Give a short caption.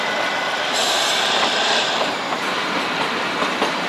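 Narrow-gauge Kalka–Shimla toy train running along the track, heard from inside a carriage: a steady rumble with wheels clicking over the rail joints and a faint thin squeal from the wheels.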